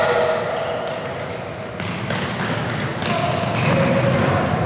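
A futsal ball being kicked and bouncing on a wooden sports-hall floor, a few sharp knocks, with children's voices calling out during play in a large hall.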